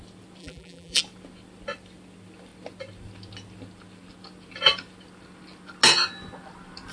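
Someone eating shrimp with their fingers: quiet chewing and mouth sounds, broken by a few sharp clicks, the loudest about six seconds in.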